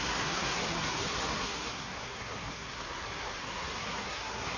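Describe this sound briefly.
Ocean surf washing steadily on a shore.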